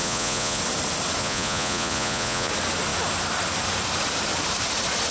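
Steady outdoor ambience of a summer field: an even, high-pitched drone of insects over a low rumble, with no distinct events.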